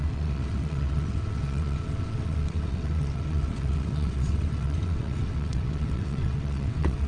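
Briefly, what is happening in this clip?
Steady low rumble inside an airliner cabin with the engines running on the ground, the level even throughout, with a faint steady whine over it. Faint voices of other passengers are in the background.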